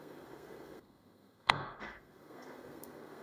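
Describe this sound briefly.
Coconut milk pouring steadily into a bowl.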